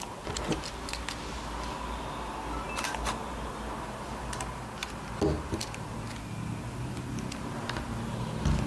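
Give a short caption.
Scattered clicks and taps from hands working a Samsung NX100 mirrorless camera and a sticky-note pad, with a few short scrapes.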